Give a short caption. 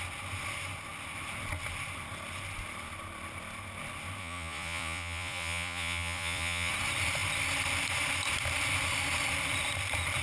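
Single-cylinder four-stroke Honda CRF dirt bike engine running under a helmet camera as the bike pulls away and climbs over rock.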